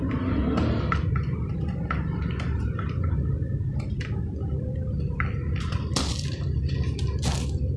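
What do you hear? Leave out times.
Serrated knife scraping and shaving soaked chalk, with wet crumbling, scattered sharp clicks and drips falling into a basin of water, over a steady low hum.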